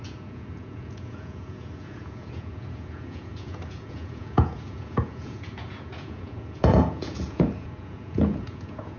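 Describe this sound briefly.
Nonstick frying pan and silicone spatula knocking and scraping as thick cooked cassava mixture is tipped and scraped out into a cake tin.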